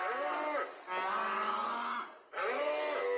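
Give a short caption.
A model train cattle car's sound unit mooing: recorded cow moos, one after another.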